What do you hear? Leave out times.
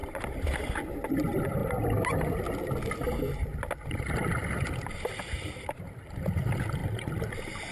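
Scuba diver breathing through a regulator, recorded underwater.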